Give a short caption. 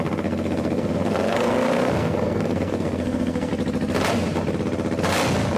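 Honda Rebel 500's parallel-twin engine breathing through a custom-built muffler.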